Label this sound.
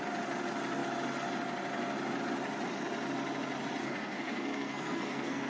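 crane engine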